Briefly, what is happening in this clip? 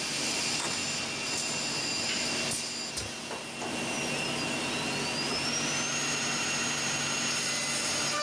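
Holztek high-speed six-sided CNC drilling machine running on a wood panel: steady mechanical noise with high-pitched whines from its spindles.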